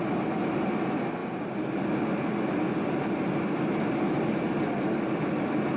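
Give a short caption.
Steady cabin noise of a Boeing 747-400 airliner in cruise: the even rush of airflow and engines heard from inside the cabin by a window seat.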